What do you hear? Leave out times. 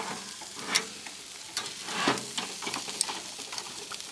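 Hot charcoal being shifted across a barbecue, giving irregular scrapes and clatters, over a steady sizzle of chicken cooking on the grill.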